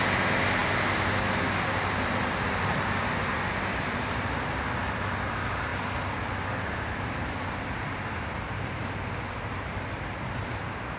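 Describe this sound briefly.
VT 627 single-car diesel railcar pulling away.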